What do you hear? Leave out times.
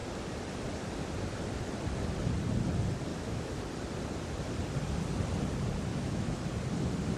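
Wind buffeting the camera microphone in uneven low gusts over a steady rushing noise.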